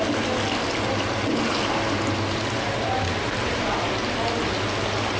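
Vegetables and chicken cooking in soy and chili sauce in a wok, a steady sizzling hiss, with a wooden spatula stirring at the start.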